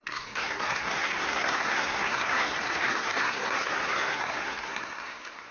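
A group of people clapping, starting abruptly and dying away near the end.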